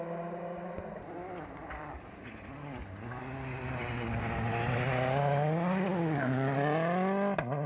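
Rally car engine passing at speed on a forest stage, its revs rising and falling again and again through gear changes and lifts. It grows louder to a peak about four and a half to six and a half seconds in, then drops sharply near the end as the car moves away.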